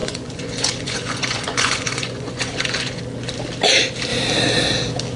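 Paper receipts rustling faintly as they are handled and pushed into a duct tape wallet, broken by two loud, sudden noises: a short one about three and a half seconds in and a longer one near the end.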